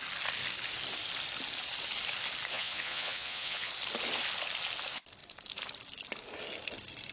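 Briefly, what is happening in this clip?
Whole climbing perch (koi fish) sizzling loudly as they fry in hot oil in an iron karahi.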